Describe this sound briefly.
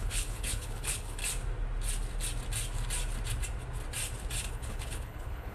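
Taro root being shredded on a hand grater.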